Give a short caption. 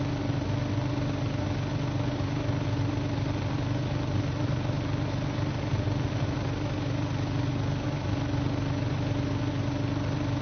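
MCW Metrobus double-decker bus engine idling steadily.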